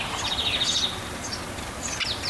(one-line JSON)
{"title": "larnichtsberg, swallows, crows and insects", "date": "2011-08-12 13:35:00", "description": "On a mellow windy summer morning near a forest. Swallows crossing a wheat field, some crows on a tree and insect in the meadow.\nLarnichtsberg, Schwalben, Krähen und Insekten\nAn einem milden windigen Sommermorgen in der Nähe eines Waldes. Schwalben überqueren ein Weizenfeld, einige Krähen auf einem Baum und Insekten in der Wiese.\nLarnichtsberg, hirondelles, corbeaux et insectes\nUn doux et venteux matin d’été aux abords d’une forêt. Des hirondelles passent au dessus d’un champ de blé, des corbeaux sont assis sur un arbre et des insectes volent dans la prairie.", "latitude": "50.02", "longitude": "6.07", "altitude": "461", "timezone": "Europe/Luxembourg"}